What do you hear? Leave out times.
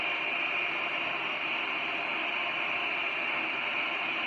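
Oxy-acetylene torch with a number three tip burning in a steady, even hiss against the aluminum fins of a condenser coil, melting the fins away to expose the copper tube beneath.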